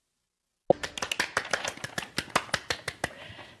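Dead silence for about a second, then roughly two seconds of light, irregular taps or claps, a few every second, fading out before the end.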